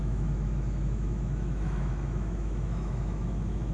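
Steady low background rumble, with faint scraping of chalk on a blackboard as a long line is drawn, strongest about two seconds in.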